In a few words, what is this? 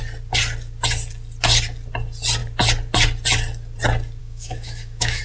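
spatula stirring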